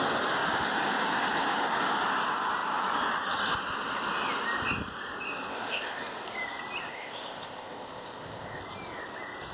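Small birds chirping and tweeting in short calls, over a rushing noise that is loud at first and drops away about three and a half seconds in.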